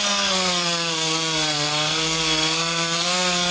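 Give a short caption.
Stihl two-stroke chainsaw cutting into a cedar block at full throttle.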